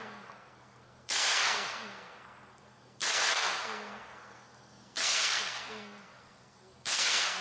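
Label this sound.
gunshot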